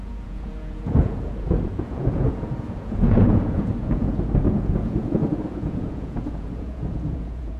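Thunder: a sharp crack a little under a second in, then a louder rolling rumble peaking about three seconds in that dies away near the end, over steady rain.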